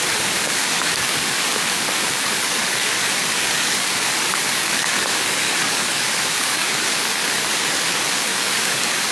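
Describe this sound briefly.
Steady rain hissing on wet asphalt and grass, with scattered faint ticks of individual drops.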